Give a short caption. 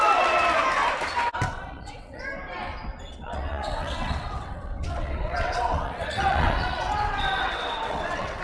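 Volleyball being played in a school gymnasium: players and spectators shouting, with a few sharp thuds of the ball being hit, all echoing in the hall.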